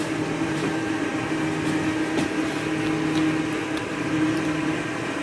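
Steady mechanical hum holding an even pitch, with a few faint clicks.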